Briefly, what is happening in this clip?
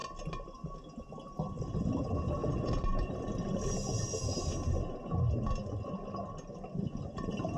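Scuba diver breathing through a regulator underwater.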